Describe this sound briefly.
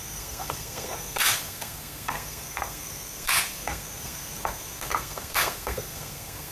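Scattered clicks and knocks of a small driver working the screws of a clear acrylic 3D printer frame.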